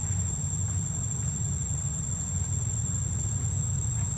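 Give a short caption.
Steady high-pitched insect chorus, a continuous shrill drone of crickets or cicadas, over a low steady rumble.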